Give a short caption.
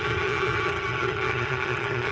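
Onboard sound of a racing sport bike's engine held at high revs under hard riding.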